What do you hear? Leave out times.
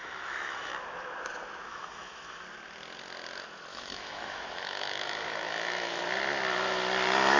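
Two pit bikes' small single-cylinder engines revving up and down as they race round a grass track.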